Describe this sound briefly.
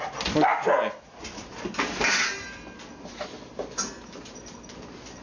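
A dog barking in short, sharp barks.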